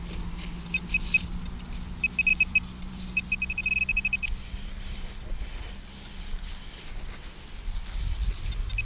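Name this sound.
pinpointer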